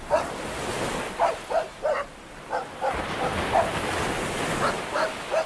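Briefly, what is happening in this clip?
Kittens meowing.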